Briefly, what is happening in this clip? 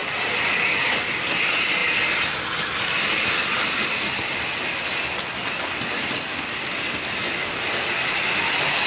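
HO-scale model freight train rolling past on the track, led by Athearn EMD GP50 diesel locomotives.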